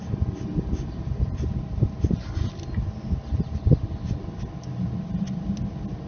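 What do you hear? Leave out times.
Sharpie marker writing on the metal housing of a hydraulic pump: faint, scratchy strokes with a few light taps.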